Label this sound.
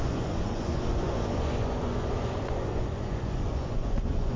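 motorcycle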